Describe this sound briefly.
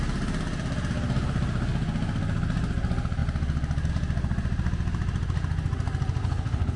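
Motorcycle engine running close by, steady and loud throughout.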